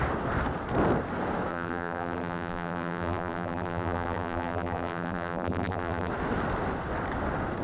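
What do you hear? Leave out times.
Wind rushing over the microphone of a model rocket's onboard camera as the rocket comes down, a steady noise with occasional louder gusts.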